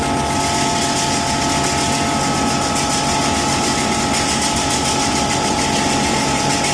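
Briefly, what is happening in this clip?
Automatic peanut skin-removing (blanching) machine running steadily: an even motor hum with a held whine and a fast, fine rattle.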